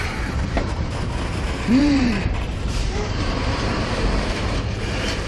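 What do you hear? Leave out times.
Freight train of tank cars rolling past on the rails at close range while backing up: a steady low rumble of wheels and cars.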